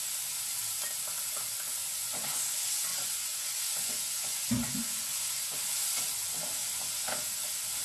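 Minced beef, diced potato and carrot sizzling in a wok while a wooden spatula stirs them, with light knocks of the spatula against the pan and one louder knock about four seconds in.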